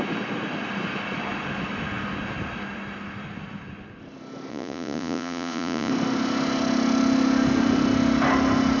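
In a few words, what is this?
train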